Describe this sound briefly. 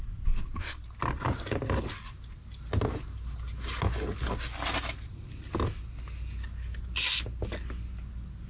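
Clicks, knocks and scrapes of hands and tools working in a car's power seat frame, with a short hiss of aerosol slide lubricant being sprayed on the seat motor drive screws.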